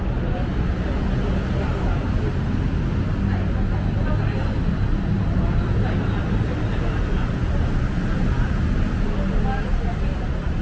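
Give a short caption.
Steady city road traffic running below, a continuous rumble, mixed with indistinct voices of passers-by.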